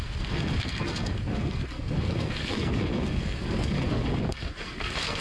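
Wind buffeting the microphone of a handlebar-mounted camera, mixed with the rattle and clatter of a mountain bike riding fast downhill over a dirt and rock forest trail.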